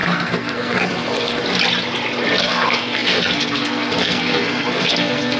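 Consul Facilite CWG11 top-loading washing machine agitating a drum filled to the high water level on the delicate cycle. Water sloshes in swells a little under once a second over a faint steady hum.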